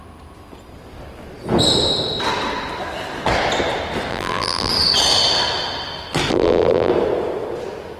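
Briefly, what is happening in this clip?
Real tennis rally in an enclosed court: rackets striking the hard, cloth-covered ball, and the ball knocking off the walls, floor and penthouse roof, each knock echoing round the court.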